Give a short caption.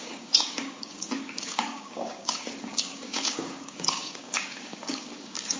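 Close-up wet eating sounds of a person eating soft khichdi by hand: fingers squishing and scooping the sticky rice and lentils, and lips smacking while chewing, heard as a steady run of small wet clicks.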